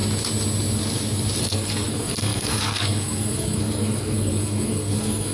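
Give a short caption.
Paper rustling in several short bursts as the pages of a sample book of printed labels are handled and turned, over a steady low hum.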